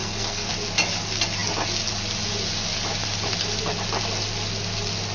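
Sliced onions sizzling steadily in hot oil in an iron karai, with a spatula scraping and tapping against the pan now and then as they are stirred.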